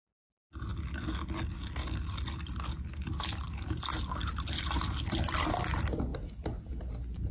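Soufflé pancake batter being worked in a bowl with a whisk: wet sloshing with many small clicks, starting about half a second in and growing louder around five and a half seconds in before easing off.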